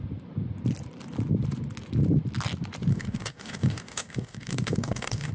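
A clear plastic packaging bag being handled and opened: soft bumps at first, then from about two and a half seconds in, dense crinkling of the plastic.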